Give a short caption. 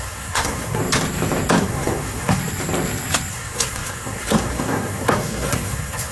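Cleaver chopping through crisp-fried chicken onto a thick wooden chopping block.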